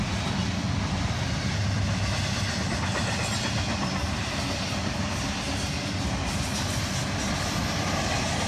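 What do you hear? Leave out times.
Double-stack intermodal well cars of a Florida East Coast Railway freight train rolling past close by: a steady rumble of steel wheels on rail, with occasional clicks.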